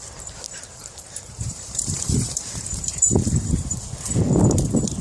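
Dogs on leads making low, noisy sounds close to the microphone, in a series of short bursts that are loudest about two, three and four seconds in.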